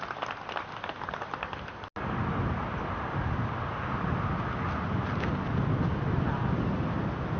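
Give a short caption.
Outdoor field ambience: a steady low rumble like wind on the microphone, with faint murmur of distant voices.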